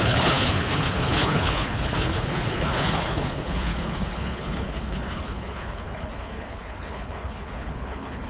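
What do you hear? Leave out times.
British Airways Boeing 787's twin Rolls-Royce Trent 1000 turbofans at takeoff power as the airliner climbs out and passes overhead.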